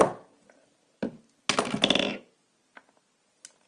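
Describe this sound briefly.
Metal pliers cutting a plastic mechanical-pencil part.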